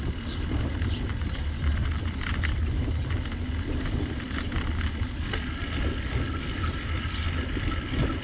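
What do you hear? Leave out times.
Riding noise from a bicycle: wind buffeting the microphone as a heavy low rumble, with tyre noise and small rattles and clicks.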